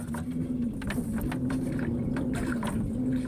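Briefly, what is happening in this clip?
A small fishing boat's engine running at idle, a steady low hum, with scattered light knocks and clicks.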